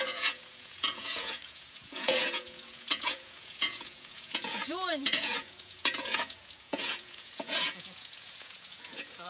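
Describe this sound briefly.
Metal spatula scraping and knocking against a large aluminium wok in irregular strokes, over the steady sizzle of garlic and onion frying in oil, the first sauté of a pansit guisado.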